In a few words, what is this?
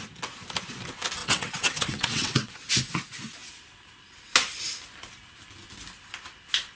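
plastic parts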